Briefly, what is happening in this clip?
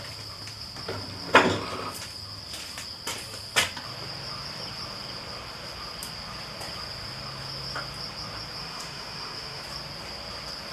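A steady, high-pitched insect trill, with scattered knocks and clatters over it.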